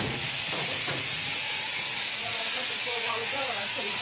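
Electric sheep-shearing handpiece running steadily with a high, even hiss, with a few knocks in the first second.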